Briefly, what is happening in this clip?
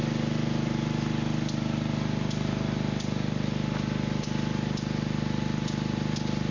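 An engine running steadily with a low, even hum.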